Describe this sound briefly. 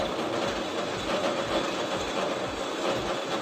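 Electric mixer grinder running at full speed, switched on at once, blending apple, dates, almonds, yogurt and chia seeds into a smoothie in its small steel jar. It gives a loud, steady motor whine and churning.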